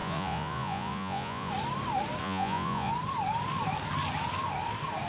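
Vehicle siren in a fast yelp, its pitch sweeping up and down a little over twice a second, over the low hum of passing car and motorcycle engines.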